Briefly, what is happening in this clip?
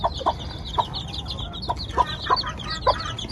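A brood of two-week-old chicks peeping continuously in rapid high chirps, with a mother hen clucking among them.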